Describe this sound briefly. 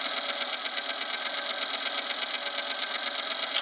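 Oil film strength test machine running.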